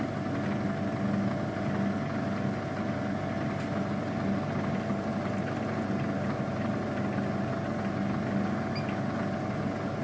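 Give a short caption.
Milling machine running steadily, its spindle motor humming and whining while a small end mill cuts along the edge of a metal block clamped in a vise.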